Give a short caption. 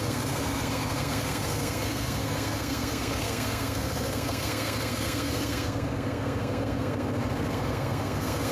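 Engine of a homemade circular log saw running steadily at constant speed.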